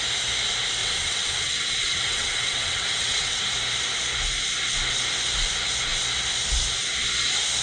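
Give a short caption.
Airbrush spraying paint.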